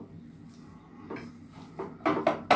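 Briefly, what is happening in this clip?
Wire potato masher pushing boiled sweet potato against the bowl.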